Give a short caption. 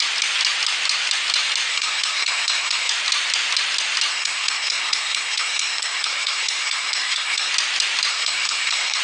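Mechanical wind-up kitchen timer ticking as its clockwork runs down.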